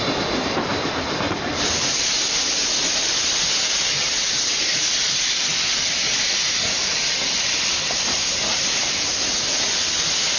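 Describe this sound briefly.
Narrow-gauge steam train running past, its carriages clattering over the rails, with a steady high tone over the noise.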